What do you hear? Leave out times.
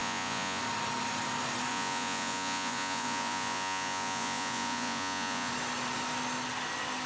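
Grapple truck's engine running steadily to drive its hydraulic loader.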